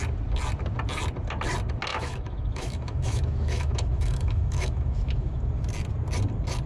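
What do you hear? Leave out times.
Hand ratchet clicking in rapid runs as screws are backed out.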